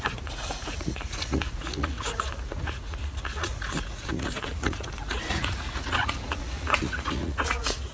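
Week-old French Bulldog puppies nursing on their mother: faint, irregular wet suckling and smacking clicks.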